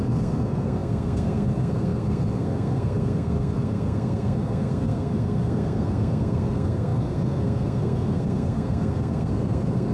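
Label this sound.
vehicle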